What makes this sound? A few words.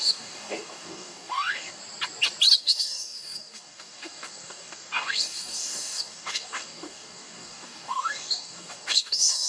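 monkey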